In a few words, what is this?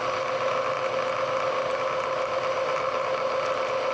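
milling machine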